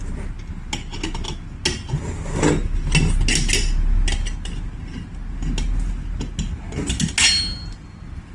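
Metal parts of a Coleman 533 camp stove's burner clinking, tapping and scraping as they are handled and taken apart. The loudest is a sharp metal clink with a brief ring about seven seconds in.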